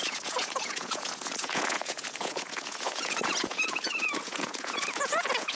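Footsteps crunching on a dirt-and-gravel trail, with a few brief high squeaks in the second half.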